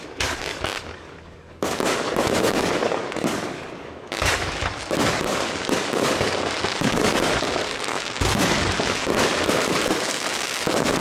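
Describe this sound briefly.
Firework shells bursting overhead in quick succession.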